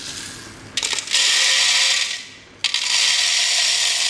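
Whole roasted coffee beans poured from a jar into a coffee grinder's hopper, a dense rattling hiss in two runs of about a second and a half each with a short break between.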